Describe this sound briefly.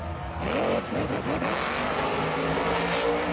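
Monster truck's supercharged V8 engine revving.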